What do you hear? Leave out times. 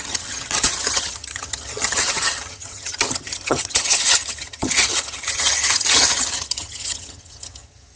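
Thin plastic packaging bag crinkling and tearing as it is slit open with a hobby knife and a carbon fiber landing gear is pulled out.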